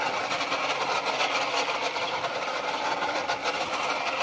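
Boat engine running steadily, heard as a continuous dense whir with a fast rasping texture.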